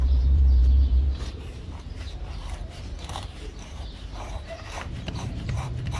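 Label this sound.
pump parts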